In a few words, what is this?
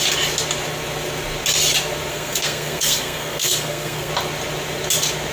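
stirring spoon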